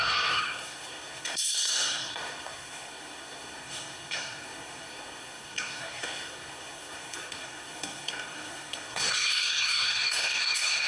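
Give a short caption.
Iron weight plates on a loading pin under a Rolling Thunder grip handle, clinking and clanging as the loaded pin is lifted and set down. Light metallic clicks run throughout.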